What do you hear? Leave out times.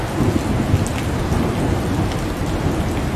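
Steady rain falling.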